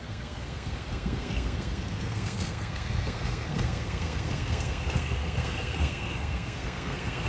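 Tram running past close by on street track: a steady low rumble of wheels on rails with a few light clicks, and a faint high whine from about a second in until near the end.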